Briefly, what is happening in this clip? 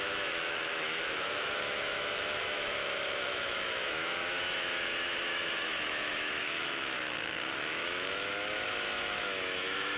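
Two Pioneer chainsaws, a 650 and a 620, running at full throttle and cutting through logs side by side.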